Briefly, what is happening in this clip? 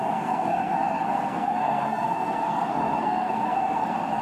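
Metro train running, heard from inside the carriage: a steady, continuous running noise with a whine whose tones drift slowly up and down in pitch.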